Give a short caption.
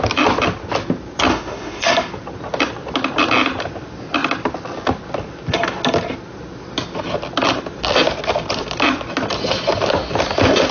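Hands working a cardboard panel with brass paper fasteners.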